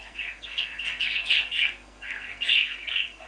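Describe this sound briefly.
Budgerigars chirping and chattering in quick runs of short, high calls.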